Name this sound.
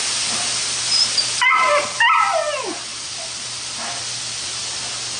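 steam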